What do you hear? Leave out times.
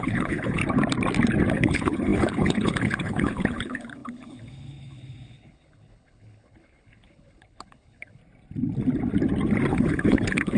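Scuba diver breathing underwater.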